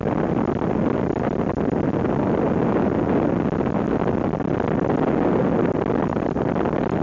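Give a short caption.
Steady, dense noise of a moving inflatable boat: its outboard motor, rushing river water and wind buffeting the microphone blended into one unbroken sound.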